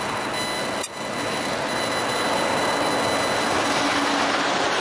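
Boeing 777 jet engines running, a steady rushing roar that grows a little louder in the second half as the airliner rolls. A single sharp click about a second in.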